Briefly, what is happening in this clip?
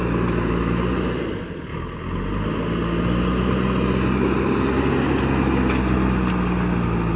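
A JCB backhoe loader's diesel engine working under load, its note swelling up and dropping back again and again as the front bucket pushes and lifts soil.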